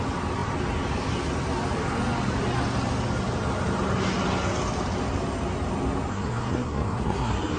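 Steady roadside traffic noise: a low rumble with a hiss over it.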